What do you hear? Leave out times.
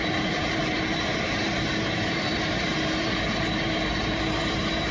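Boeing 767's turbofan jet engines running steadily as the airliner taxis: a continuous jet rush with a steady hum and a faint high whine.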